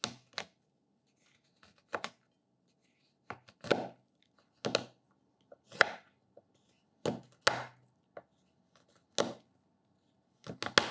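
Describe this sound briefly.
A chef's knife chopping a bar of white chocolate on a wooden cutting board.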